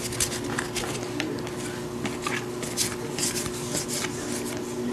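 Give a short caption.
2020 Bowman baseball cards being slid and flicked one after another through the hands, a string of light, irregular clicks and rustles over a steady low hum.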